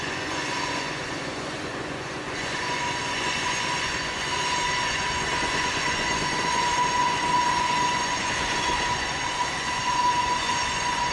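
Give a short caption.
Coal train's steel wheel flanges squealing against the rails.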